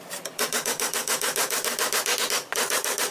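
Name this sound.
hammer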